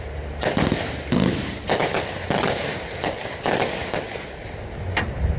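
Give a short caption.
Fireworks going off in rapid succession.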